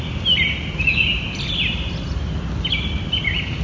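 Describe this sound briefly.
Birds singing: a steady run of short, varied chirping phrases over a low steady rumble.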